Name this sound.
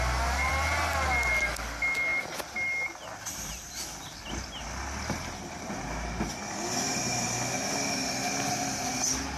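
truck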